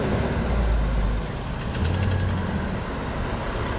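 Passing road traffic: a steady rumble of vehicles going by on the street.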